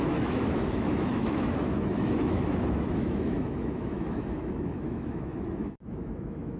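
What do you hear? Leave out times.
New York City subway train running through the station.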